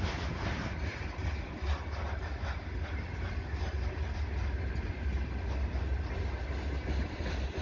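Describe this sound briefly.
Freight train of covered hopper wagons rolling past: a steady rumble of steel wheels on rail, with light clicking from the bogies.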